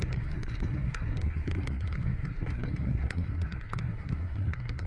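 Riding noise from a motorcycle in the rain: heavy wind buffeting and the bike's low rumble on the camera microphone, with irregular sharp ticks of raindrops hitting the camera.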